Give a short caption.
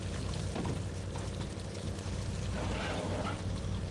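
Lobster boat idling with its engine a steady low hum, under an even pour of running water.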